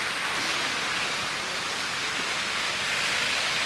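Steady, even hiss of falling water with no breaks.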